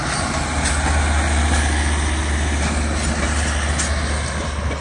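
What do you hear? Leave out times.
Passenger train coaches rolling along the rails, with a steady rumble and a few sharp clicks.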